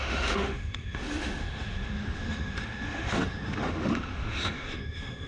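Traxxas TRX4 RC crawler's electric motor and drivetrain whining as it climbs a rock pile, with a few sharp knocks of tyres and chassis against the rocks, the loudest about three and a half seconds in.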